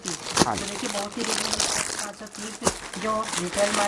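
Clear plastic wrappers on packed suits crinkling and rustling as the packets are handled and laid down on top of one another.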